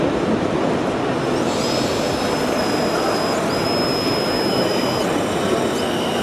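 Thin high whine of a radio-controlled model truck crane's electric drive motors, starting about one and a half seconds in and cutting off and restarting several times, with a second lower whine joining about halfway through, over the steady loud din of a busy exhibition hall.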